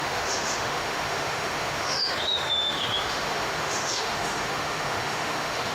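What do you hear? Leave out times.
Blue-and-white flycatcher singing from a distance.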